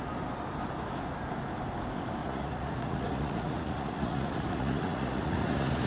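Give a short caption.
LMS Black Five steam locomotive and its train of coaches approaching and passing.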